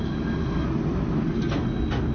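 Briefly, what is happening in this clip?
Alstom Citadis tram passing close by: a loud steady rumble of wheels on the rails.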